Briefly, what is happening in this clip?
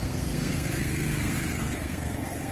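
A motor vehicle passes on the road.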